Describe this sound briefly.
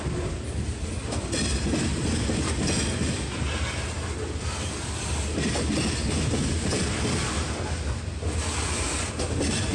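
Covered hopper cars of a freight train rolling past close by.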